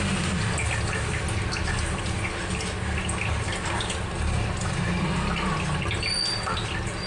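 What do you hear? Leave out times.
Nimona, a green pea curry, simmering in a kadai: scattered small pops and plops of bursting bubbles over a low rumble.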